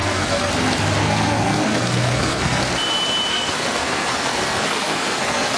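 Heavy rain pouring down in a steady, dense hiss. A low rumble under it stops about halfway through, and a brief high tone sounds just after.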